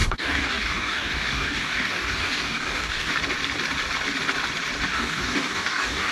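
Steady, even hiss of outdoor river ambience, flowing water and light air, after a brief louder handling sound right at the start.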